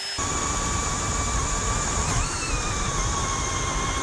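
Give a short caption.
Cordless drill driving a 1.5-inch spade bit through a doubled-up 2x4.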